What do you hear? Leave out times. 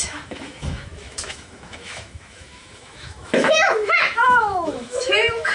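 Young children's voices: short high-pitched calls and exclamations that rise and fall in pitch.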